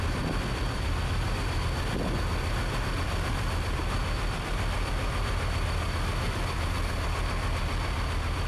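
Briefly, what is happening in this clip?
A ship's engines running steadily under way, a constant low hum with a thin high whine above it.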